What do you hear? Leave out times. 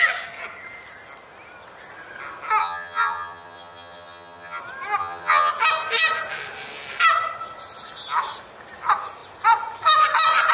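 Canada geese honking.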